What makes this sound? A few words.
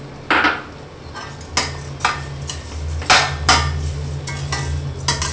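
spoon stirring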